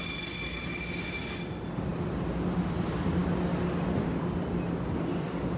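M3 electric multiple-unit train rolling on its rails: a high, multi-toned wheel squeal for nearly the first two seconds, then a steady running rumble over a low hum.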